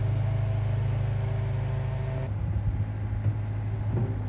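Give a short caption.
Diesel engine of a long-reach Hitachi Zaxis excavator on a pontoon barge running steadily, a low drone with a higher whine that comes and goes several times as it works.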